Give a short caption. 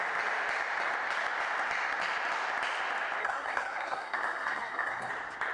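A few table tennis ball hits end a rally.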